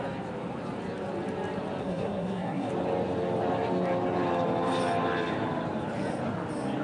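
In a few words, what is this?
outboard motor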